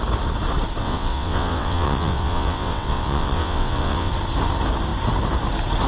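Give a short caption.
Wind rushing over a helmet-mounted camera's microphone at road speed, with a dirt bike's engine running steadily underneath.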